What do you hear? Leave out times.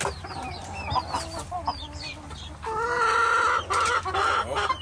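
Backyard chickens clucking and calling.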